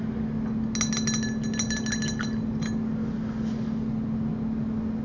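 A quick run of light clinks with a bright, glassy ring, lasting about two seconds from about a second in, over a steady low hum.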